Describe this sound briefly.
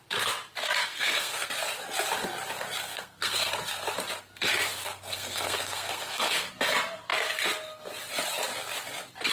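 Wire whisk stirring dry rice flour, tapioca flour and sugar around a bowl: irregular scraping strokes, a few of them louder than the rest.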